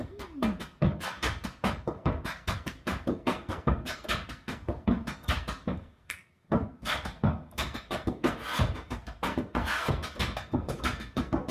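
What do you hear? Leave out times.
Flat-footing: a dancer's hard-soled shoes striking the stage floor in rapid, shifting rhythms of taps and stamps.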